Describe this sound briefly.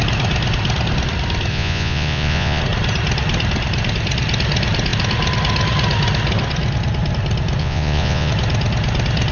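Motorcycle engine running steadily at low road speed, a low-pitched thrum.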